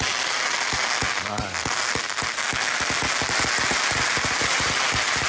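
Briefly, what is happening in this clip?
500-gram consumer firework cake.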